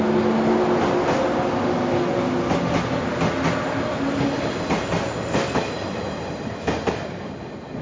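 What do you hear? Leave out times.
Local electric multiple-unit train pulling out of a station.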